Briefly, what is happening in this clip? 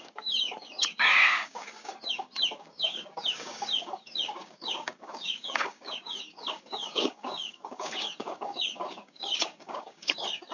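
Chickens calling: a stream of short, high, repeated chirping calls with clucking. Over them come small clicks of a metal spoon against a plastic bowl and eating noises.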